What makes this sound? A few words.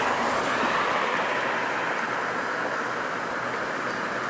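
train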